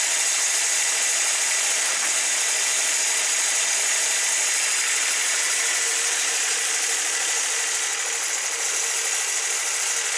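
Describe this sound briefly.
Wood-Mizer LT40 portable band sawmill running.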